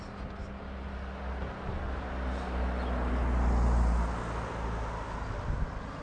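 A motor vehicle passing by: a low rumble swells to a peak about halfway through, then fades, over steady outdoor background noise.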